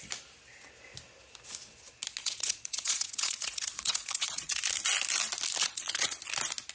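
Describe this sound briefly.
A 2022 Bowman baseball card pack's wrapper being torn open and crinkled in the hands.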